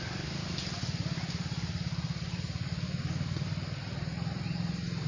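An engine running steadily, a low, rapidly pulsing drone under an even outdoor hiss.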